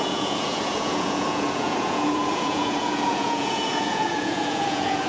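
Chennai Metro electric train pulling into the platform and slowing, its motor whine falling steadily in pitch as it brakes, over the steady rumble of wheels on the rails.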